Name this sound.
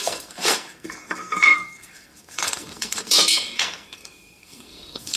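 metal fittings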